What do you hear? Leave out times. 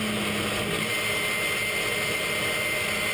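Ginetta GT5 race car's engine heard from inside the cockpit at racing speed.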